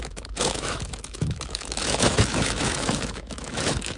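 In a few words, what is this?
plastic bag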